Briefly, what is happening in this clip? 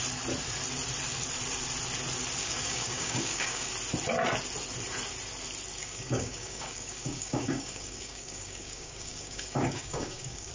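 Chili con carne of minced beef, tomatoes and kidney beans sizzling in a frying pan with a steady hiss.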